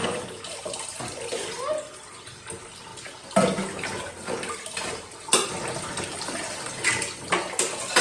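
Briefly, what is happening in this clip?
Dishes being washed in a stainless steel kitchen sink under a running tap: plates clink and clatter against the steel over the flow of water.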